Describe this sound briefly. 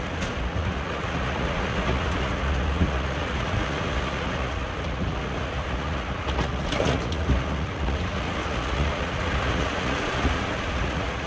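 Heavy rain drumming on a car's roof and windshield, heard from inside the moving car, with a steady deep rumble beneath. A few brief sharp noises break through.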